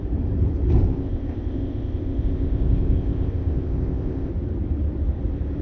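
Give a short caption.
Steady low rumble of road and engine noise inside a moving car's cabin.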